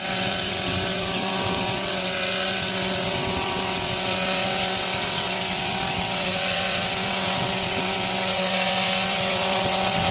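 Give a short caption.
Small two-stroke engine of a gas-powered hedge/string trimmer running steadily at high speed.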